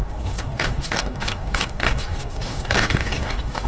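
Tarot cards being handled and shuffled: an irregular run of sharp card clicks and snaps.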